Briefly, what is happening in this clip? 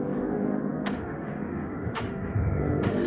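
A low motor hum whose pitch drifts slowly up and down.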